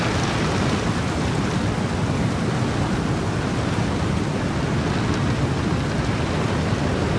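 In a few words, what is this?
rain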